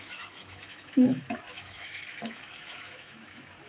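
Chicken and potato curry simmering in a pan: a faint, steady sizzling hiss.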